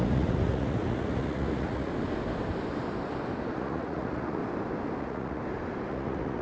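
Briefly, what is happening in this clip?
Surf breaking on a sandy beach, a steady rushing noise, with wind rumbling on the microphone.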